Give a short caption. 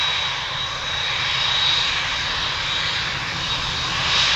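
Boeing 787-9 Dreamliner's GEnx jet engines at taxi power, a steady high whine over a hiss.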